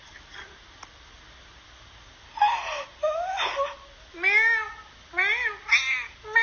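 Domestic cat meowing repeatedly, about five meows from roughly two and a half seconds in, each rising and falling in pitch.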